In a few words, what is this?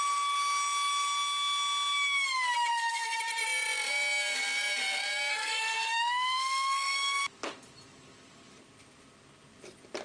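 router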